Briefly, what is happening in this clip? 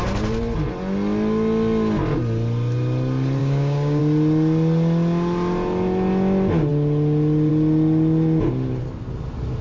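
Volkswagen Golf Mk6 GTI's turbocharged 2.0-litre four-cylinder, heard from inside the cabin, accelerating hard through the gears in several pulls. Its pitch climbs in each gear and drops sharply at each quick upshift.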